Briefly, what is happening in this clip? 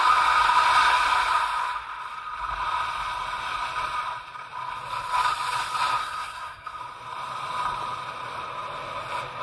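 Skis sliding and scraping over hard, icy groomed snow during a run, a loud continuous hiss.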